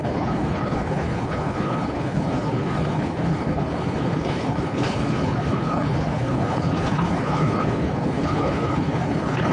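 Komatsu hydraulic excavator running steadily while demolishing a building, with a reversing alarm beeping about once a second. Sharp crashes and clatter of breaking debris come about two-thirds of the way through and again near the end.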